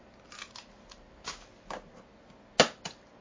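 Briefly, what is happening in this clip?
Eggs being cracked against the rim of a stainless steel mixing bowl.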